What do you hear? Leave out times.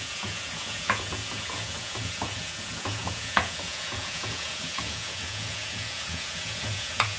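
A spoon stirring a thick yogurt-and-ground-spice marinade in a plastic bowl, with scattered sharp clicks of the spoon against the bowl. Behind it runs a steady sizzle of chicken frying in oil.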